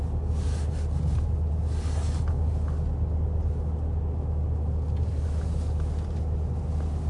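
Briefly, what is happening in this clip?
Steady low rumble of engine and tyre noise inside a car's cabin while driving along a road, with a faint steady hum. A few brief hisses rise and fall in the latter half.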